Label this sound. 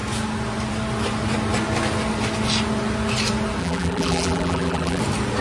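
dough machine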